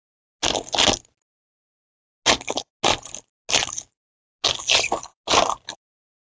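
Foil wrapper of a Panini Prizm Baseball hobby pack being torn open and crinkled by hand, in about six short crackling rips.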